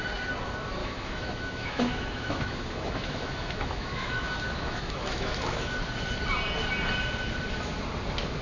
Xinyi Anhe Station, 大安區, Taipei City - walking into the MRT station
walking into the MRT station, Traffic Sound
30 July, 18:04